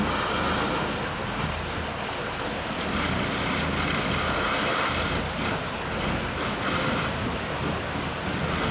Ottange, France - Pulsed water
In an undeground iron mine, we found a pipe routing water with very high pressure. There was a hole in the pipe, because everything is rusted. Cyclically, high pressure causes geysers. This makes a quite anxiety ambience.